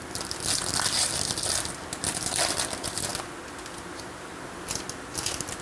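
Foil wrapper of a trading card pack being torn open and crinkled by hand, faint: a run of crackly tearing and rustling for about three seconds, then a shorter crinkle about four and a half seconds in.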